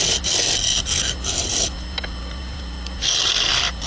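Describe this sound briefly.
Bowl gouge cutting a spinning maple burl bowl on a wood lathe.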